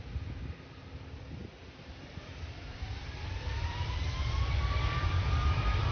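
Boeing 777-200's twin jet engines spooling up at the start of a takeoff roll: a low rumble that grows steadily louder, with a whine rising in pitch from about three seconds in. A short thump at the very start.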